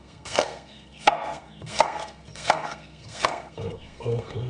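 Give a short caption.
Kitchen knife slicing a cucumber into rounds on a wooden cutting board.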